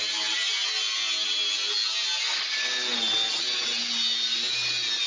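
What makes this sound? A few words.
angle grinder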